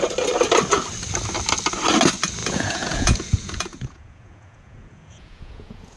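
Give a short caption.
A foil-covered metal grill-tray lid being handled and lifted off.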